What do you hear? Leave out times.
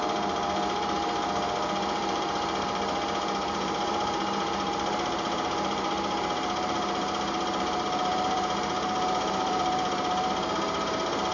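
Home-movie film projector running: a steady motor whine with a light mechanical clatter of the film transport.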